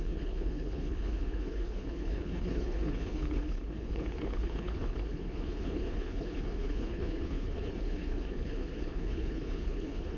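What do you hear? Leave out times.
Steady low rumble of a vehicle's engine and tyres, heard from inside the cab while driving on snow-covered roads.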